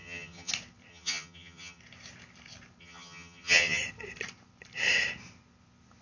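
A husky biting and chewing a whole apple, its teeth crunching through the crisp flesh in a few sharp crunches, the loudest about three and a half and four and a half seconds in.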